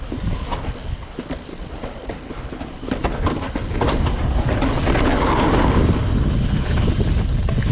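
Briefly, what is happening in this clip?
Mountain bike ridden over a dirt forest trail, heard from a rider-worn action camera: tyre rumble with rattling and knocks from the bike, and wind on the microphone.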